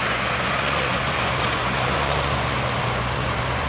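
Miniature live steam model of NSW 36 class locomotive 3658 running steadily with its mixed goods train, giving an even running and rolling noise over a low hum. Short high chirps recur through it.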